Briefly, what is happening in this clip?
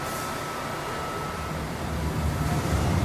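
Steady machinery noise of a cheese plant's production floor.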